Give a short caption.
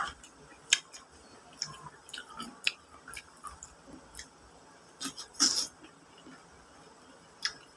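Close eating sounds of a cooked mud crab being eaten by hand: irregular sharp clicks, smacks and crackles of chewing and of meat being picked from the shell.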